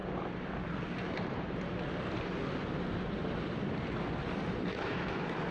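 Ice skates scraping on rink ice over a steady low hum, with a louder, longer skate scrape about five seconds in.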